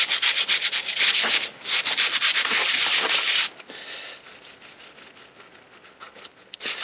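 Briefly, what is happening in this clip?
Old toothbrush bristles scrubbing tarnish off a brass steam locomotive model's shell, in rapid back-and-forth strokes. The scrubbing comes in louder spells with lighter, quieter stretches between.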